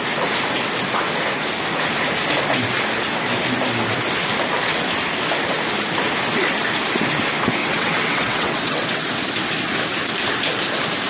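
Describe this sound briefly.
Steady rain falling, an even hiss with a dense patter of fine drops.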